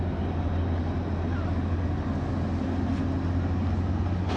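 Steady low engine drone with a constant hum under it, and a single short knock near the end.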